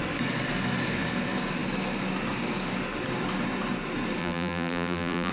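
Large lathe running steadily while a boring bar takes a light cut inside the bore of a heavy gear: an even, continuous machining noise.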